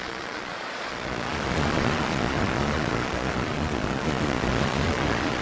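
Rushing noise of wind and sea surf, swelling about a second in and then holding steady.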